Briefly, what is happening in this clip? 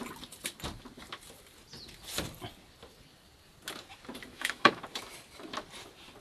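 Irregular light clicks and knocks of split bamboo sticks being handled and set at a log fire.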